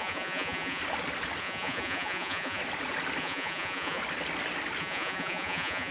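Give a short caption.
Small brook trout stream at low flow, water running and trickling steadily over rocks.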